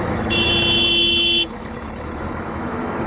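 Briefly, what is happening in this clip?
Motor vehicle running in road traffic: engine rumble and road noise.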